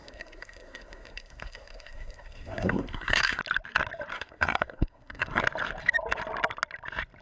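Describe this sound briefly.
Underwater water noise heard through a camera housing.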